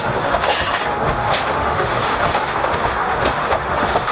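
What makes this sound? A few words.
steam locomotive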